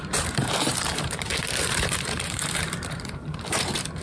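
Plastic zip-top bags crinkling and rustling as hands pull small bagged jewelry out of a larger bag, with a sharp tick near the end.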